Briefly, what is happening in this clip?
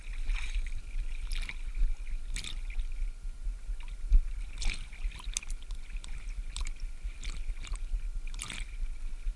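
Water sloshing and splashing as a person wades across a tidal river channel, over a steady low rumble, with scattered knocks.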